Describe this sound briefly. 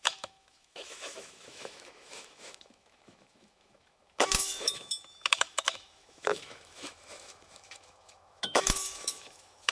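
Benjamin Marauder PCP air rifle being handled: bolt clicks as it is cycled and loaded.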